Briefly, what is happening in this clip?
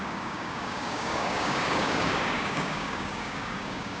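Street traffic.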